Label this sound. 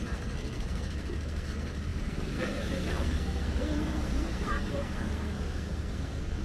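motorbike traffic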